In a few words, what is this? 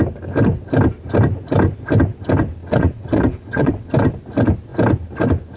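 car engine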